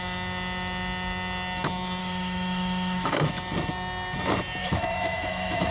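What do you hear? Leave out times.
New Attwood Tsunami bilge pump switched on for a test, its electric motor running with a steady hum. Several sharp knocks and clicks sound over it as the hose and wires next to the pump are handled.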